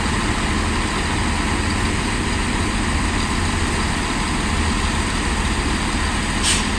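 Class 170 Turbostar diesel multiple unit idling at the platform: a steady low hum of its underfloor diesel engines.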